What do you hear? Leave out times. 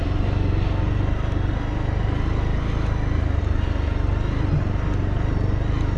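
Motorcycle engine running steadily, with a constant noise over it.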